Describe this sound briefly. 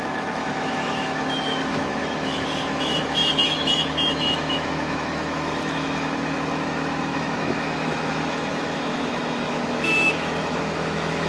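Auto-rickshaw's small engine running steadily as it drives through traffic, heard from inside the open cabin, with a few brief higher-pitched sounds from the traffic around it.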